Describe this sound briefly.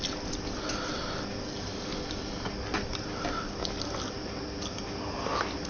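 A man chewing handfuls of rice and chicken close to the microphone.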